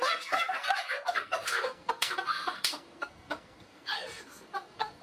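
Two men laughing hard together, in many short, rapid bursts.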